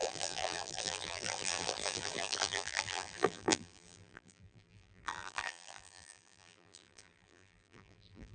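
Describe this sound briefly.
Water poured into a cooking pot.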